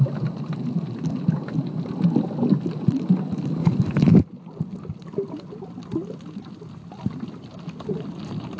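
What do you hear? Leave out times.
Underwater ambience picked up by a submerged camera: a muffled, crackling rumble of moving water, with a faint steady high tone underneath.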